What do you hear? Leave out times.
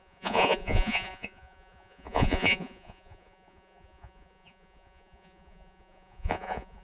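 Squirrel scrabbling and knocking about close to the microphone.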